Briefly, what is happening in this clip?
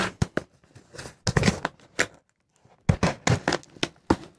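Folding knife cutting packing tape and cardboard on a shipping box, with tearing, scraping and knocks as the box is handled.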